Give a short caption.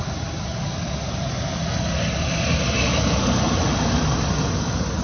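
Steady traffic noise with vehicles passing by.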